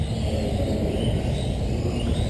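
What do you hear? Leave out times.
Electric RC cars' motors whining at a distance, the high pitch rising and falling as they speed up and slow down around the track, over a steady low hall rumble.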